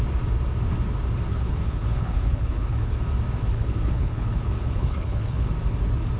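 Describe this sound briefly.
Singapore MRT train heard from inside the carriage as it slows along the station platform and comes to a stop.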